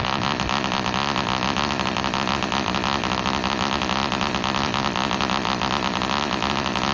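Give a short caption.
PAW 1 cc twin ball-raced model diesel engine turning a 7x4 nylon propeller, first running at a lower speed with a less even note.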